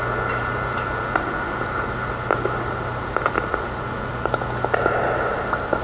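Scattered small clicks and knocks at irregular intervals, with a few in quick pairs, over a steady low hum in a quiet church.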